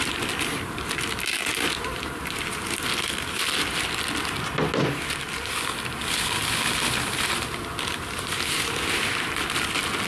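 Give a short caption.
Plastic packet of salt crinkling as it is opened and squeezed, with salt pouring out into a bowl. Irregular crackles with a few sharper clicks.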